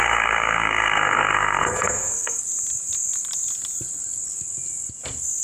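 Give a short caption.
A short burst of sound.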